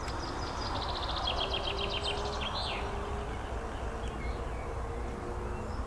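A songbird sings a fast run of high repeated notes that falls slightly in pitch over about two seconds, then gives one rising-and-falling call, over a faint steady low hum. Right at the very end comes the sharp crack of a PCP air rifle shot.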